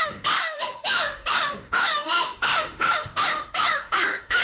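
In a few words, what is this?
dog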